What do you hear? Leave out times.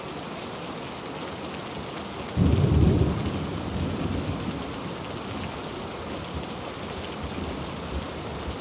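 Steady heavy rain hissing.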